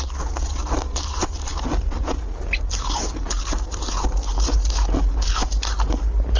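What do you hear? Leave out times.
Crumbly shaved ice crunched and chewed close to a clip-on microphone, in a rapid run of short sharp crackles, with a spoon scraping through the ice in a metal pot. A steady low rumble runs underneath.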